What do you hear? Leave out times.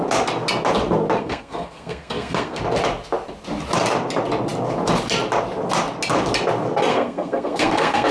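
Foosball in play: the ball cracking off the plastic men and the table's walls, with the rods sliding and rattling and the men clattering as they are jerked and spun. The knocks come fast and irregular, some much louder than others.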